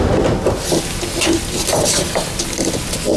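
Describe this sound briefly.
Scattered light clicks and knocks from the Bosch GTS 254 table saw's blade-tilt mechanism as the stopped blade is set to a 45° bevel.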